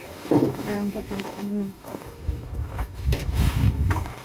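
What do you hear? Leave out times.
Voices talking quietly.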